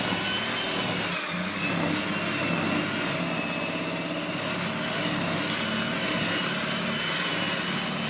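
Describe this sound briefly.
Electric mixer running continuously, creaming butter, cream cheese and powdered sugar together for cream cheese icing. Its motor whine wavers up and down in pitch as the beaters work through the mix.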